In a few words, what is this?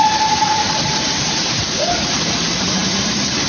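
steam locomotive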